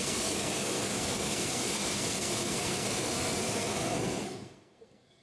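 Hot-air balloon's propane burner firing: a loud, steady roar that cuts off sharply about four and a half seconds in.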